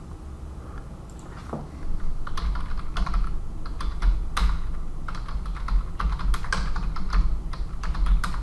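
Typing on a computer keyboard: after a quiet start, a fast, uneven run of key clicks begins a little over one and a half seconds in and goes on, with a low rumble under the keystrokes.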